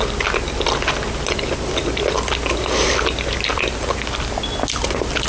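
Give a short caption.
A person chewing breaded fried chicken wings close to the microphone: wet mouth clicks, smacks and crunches.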